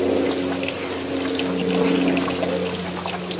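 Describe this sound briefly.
Water pouring and trickling steadily.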